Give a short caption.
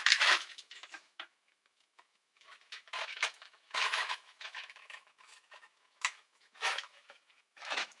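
Small metal hardware, such as screws, clinking and rattling in irregular bursts as it is handled, with short pauses between handfuls.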